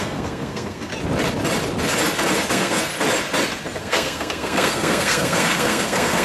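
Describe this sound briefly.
Freight train of covered hopper cars rolling past, a steady rumble of steel wheels on rail broken by repeated clicks and knocks as the wheels pass over the track.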